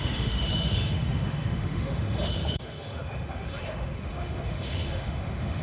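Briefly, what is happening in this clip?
Street ambience.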